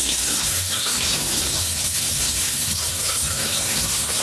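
Sliced shallots sizzling steadily in hot frying oil in a wok.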